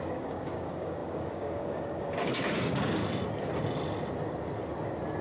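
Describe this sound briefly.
Diesel locomotive's engine running steadily as it eases back onto a freight wagon.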